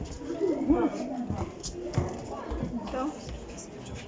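Indistinct voices of several people talking and calling, the loudest burst about a second in.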